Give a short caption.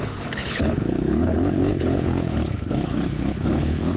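Dirt bike engine revving up and down over and over as it is ridden on an off-road trail.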